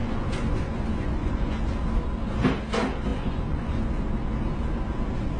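Steady low rumble of storm wind and sea aboard a container ship pitching in heavy seas, with a brief double knock about two and a half seconds in.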